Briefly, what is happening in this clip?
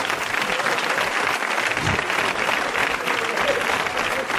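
Studio audience laughing and applauding.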